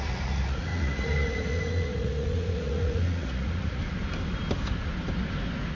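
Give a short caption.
Steady road and engine rumble heard from inside a car crawling in heavy traffic.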